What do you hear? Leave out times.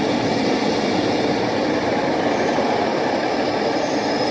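Train sound from a model class 150 diesel multiple unit running into the platform and standing at it.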